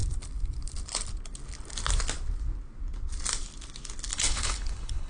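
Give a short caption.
Crinkling and tearing of plastic card packaging and sleeves as trading cards are handled: a string of short, crisp rustles.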